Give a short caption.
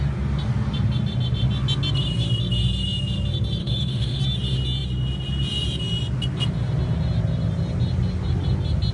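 A big pack of maxi-scooters, mostly Yamaha TMAX, riding together at low speed, their engines running in a steady drone, while horns honk again and again in short and long blasts.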